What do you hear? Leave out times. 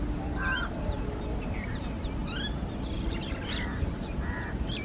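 Birds calling.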